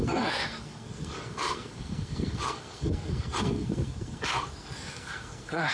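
A man breathing hard while doing push-ups, with short forceful exhalations about once a second, then a strained "ah" near the end.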